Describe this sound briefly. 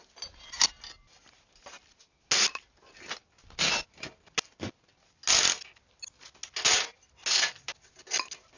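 Hand tools and rusty steel go-kart parts clinking, clanking and scraping against each other and a concrete floor as the kart is taken apart. The sound comes as many scattered sharp knocks and rattles with short quiet gaps.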